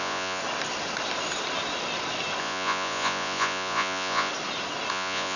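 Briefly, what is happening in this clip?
Pileated woodpecker chiselling into a tree trunk to dig out a hole.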